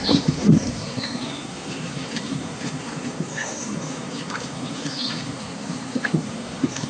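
Rustling and a few knocks from a red deer carcass being handled in the undergrowth, the loudest a sharp knock just over half a second in. Thin, high bird calls sound now and then in the background.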